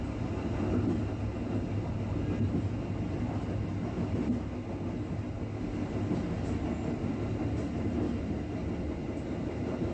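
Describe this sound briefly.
Commuter train running along the track: a steady rumble of wheels on rail, with occasional sharp clicks as the wheels pass over rail joints.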